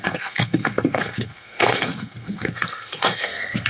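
Loose stones and rubble being handled and shifted by hand, giving a run of irregular clacks and scrapes, the sharpest knock about two seconds in.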